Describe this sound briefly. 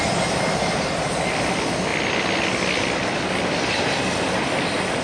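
A double-stack intermodal freight train rolling past with a steady rumble of wheels on rail.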